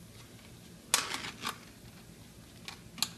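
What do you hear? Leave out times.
Thin metal pull-tab lid of a canned ham being peeled back off the can: a few scattered small clicks and scrapes of the tin.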